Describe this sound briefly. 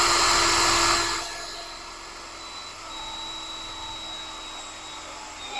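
Power drill boring a hole.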